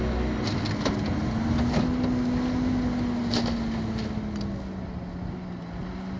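Dump truck's engine running steadily while its hydraulic hoist tips the bed and the load of earth slides out. The engine note rises a little about two seconds in, then slowly sinks; a few sharp knocks sound along the way.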